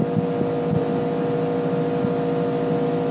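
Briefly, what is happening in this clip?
Nebulizer compressor running with a steady electric hum as it puts saline mist through a face mask on a dog.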